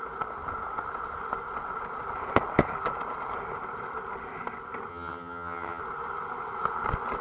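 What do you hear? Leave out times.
A Gauge 1 model train running along its track, heard from on board: a steady running whine with wheels rattling over the rails. There are a few sharp knocks.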